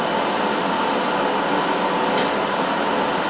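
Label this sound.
chainsaw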